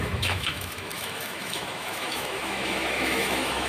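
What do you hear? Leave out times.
Gate being opened and shut.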